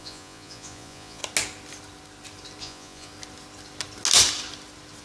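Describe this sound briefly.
Plastic clips of a tablet's snap-on cover over its SIM and SD card slots clicking as the cover is pried off by hand.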